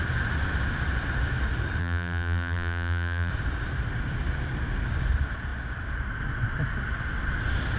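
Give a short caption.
Airflow buffeting an action camera's microphone in paragliding flight: a steady rush with a low rumble that rises and falls, and a few brief louder gusts.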